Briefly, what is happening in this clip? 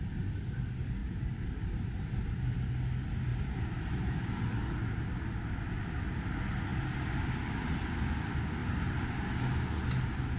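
City street traffic: a steady hum of cars and buses going by.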